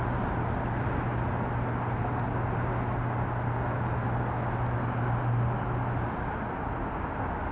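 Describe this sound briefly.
A steady low motor hum over a constant outdoor rush of noise.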